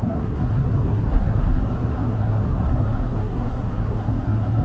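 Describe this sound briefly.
Car being driven at about 25 mph, heard from inside the cabin: a steady low rumble of engine and road noise that rises and falls a little with speed.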